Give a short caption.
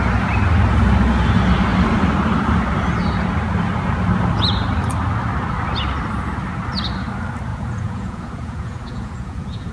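Outdoor ambience: a low rumble of road traffic.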